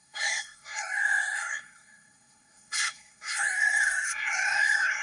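Peacock calling: loud, wailing calls that rise and fall in pitch. A short note comes first, then a wail about a second long. After a pause of about a second there is another short note, then a run of long wails.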